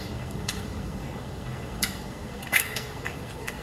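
A mouthful of spicy ramen noodles being chewed close to the microphone: scattered wet mouth clicks and smacks, with a louder smack a little under three seconds in.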